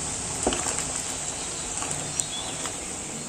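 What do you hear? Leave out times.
Plum jam simmering in a stainless steel pot with faint bubbling, while a wooden spoon stirs it and knocks against the pot's side a few times.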